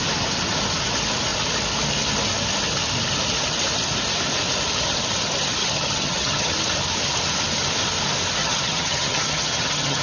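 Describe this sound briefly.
Steady outdoor background hiss.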